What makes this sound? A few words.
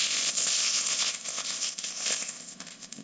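foil wrapper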